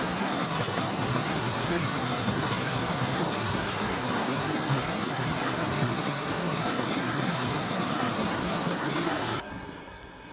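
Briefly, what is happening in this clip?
Shallow rocky forest stream rushing steadily over stones, a dense even hiss of flowing water.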